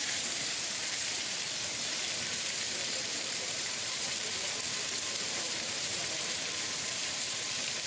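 Hail and heavy rain pelting down on the street, a dense, steady hiss with no let-up.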